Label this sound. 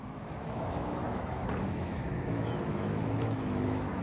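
motorcycle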